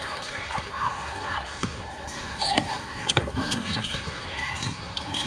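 Basketball court sounds: sneakers squeaking in short chirps on the hardwood floor, with a few sharp knocks of a ball bouncing and voices on court.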